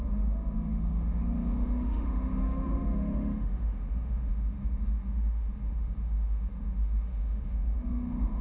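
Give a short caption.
BMW E92 M3's 4.0-litre V8 heard from inside the cabin over a heavy, steady road rumble.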